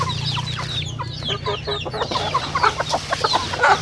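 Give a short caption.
A flock of chickens clucking and calling, many short high calls overlapping throughout, with one sharp click late on.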